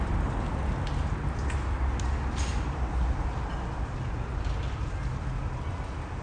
karl-heine-platz auf einer tischtennis-platte. vater & kind auf dem spielplatz, gitarrenmusik aus dem eckhaus schräg rüber. autos.